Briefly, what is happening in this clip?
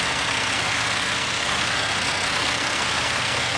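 The Up-Right scissor lift's old air-cooled Wisconsin two-cylinder engine running steadily as the lift drives slowly under its own power.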